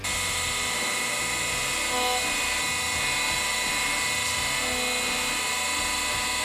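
Hydraulic press running as its ram descends: the pump and motor give a steady whine made of several held tones, starting abruptly just after the start. A lower hum joins about five seconds in.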